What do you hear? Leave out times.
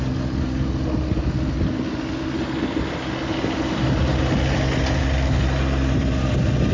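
John Deere X740 riding mower's engine running.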